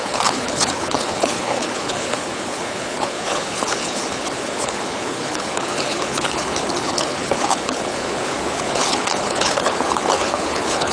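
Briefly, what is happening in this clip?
A folded paper hexaflexagon being flexed by hand.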